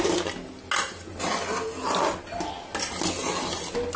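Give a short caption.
Steel ladle stirring chicken curry in an open pressure cooker, scraping along the metal pot with a few sharp clinks against its side.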